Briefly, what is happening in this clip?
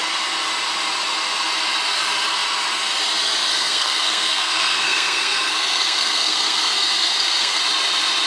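Handheld hair dryer running steadily and loudly on its highest fan speed with medium heat, its tone shifting slightly a couple of times as it is moved around the head.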